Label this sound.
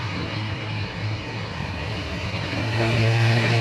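engine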